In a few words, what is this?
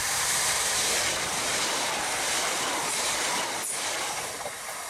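train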